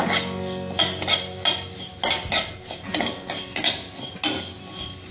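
Flat metal spatula scraping and clinking against a metal kadhai while dry-roasting chilli seeds are stirred, with irregular strokes about two or three a second.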